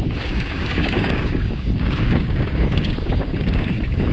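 Wind buffeting the microphone of an onboard camera on a mountain bike descending an enduro trail, over a loud, uneven rumble from the tyres and bike on rough ground.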